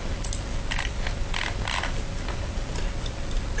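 A few faint, irregularly spaced computer mouse clicks over quiet room tone.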